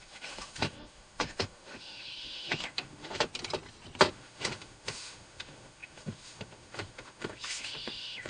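A snap-in window frame being worked into a travel-trailer door by hand: a string of sharp clicks and knocks, with two short scraping rubs of the frame against the door opening, about one and a half seconds in and again about seven and a half seconds in.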